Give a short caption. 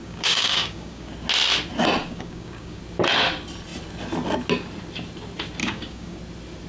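Irregular sharp metallic clicks and clinks of a screwdriver working the screws out of a speaker's back panel.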